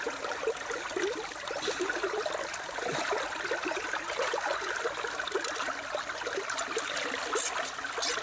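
Water trickling and babbling steadily, like a small stream, with a few sharp clicks near the end.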